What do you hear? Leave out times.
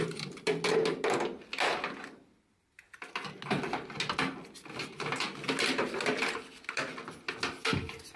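Clicks, knocks and rattles of the gas burner's cables and plug connectors being handled, in irregular bursts with short pauses.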